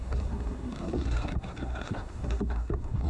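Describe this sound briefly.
Steady low rumble of wind and handling noise on a body-mounted action camera's microphone, with scattered knocks and rustles of movement.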